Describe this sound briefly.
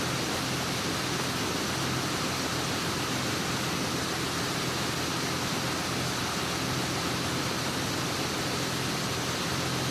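Steady rushing road and wind noise from a vehicle driving at an even speed, with a constant low engine drone underneath.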